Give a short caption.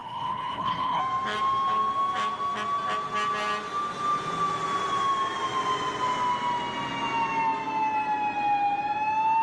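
Several fire truck sirens wailing over one another, their pitches rising and falling at different rates.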